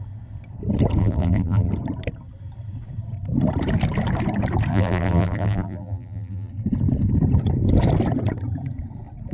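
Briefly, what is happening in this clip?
Scuba diver breathing through a regulator underwater.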